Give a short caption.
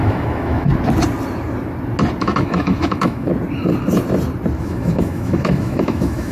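Irregular plastic clicks and knocks from a Nissan Tiida's glovebox being fitted back and shut.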